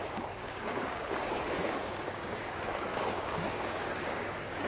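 Small waves lapping and washing steadily over a rocky, pebbly shoreline.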